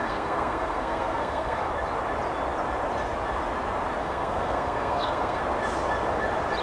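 Freight train wagons rolling past, a steady rumble of wheels on the rails with a faint steady high whine.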